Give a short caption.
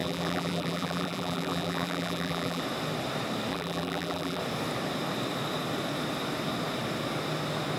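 Steady background hum and noise on a railway station platform.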